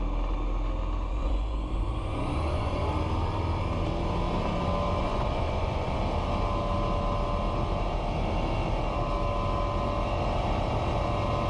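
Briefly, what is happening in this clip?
Bristell light aircraft's engine and propeller coming up to full takeoff power.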